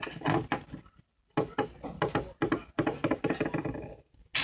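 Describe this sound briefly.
Paper rustling and crinkling as a printed sheet is handled, with scattered clicks and knocks of objects being moved.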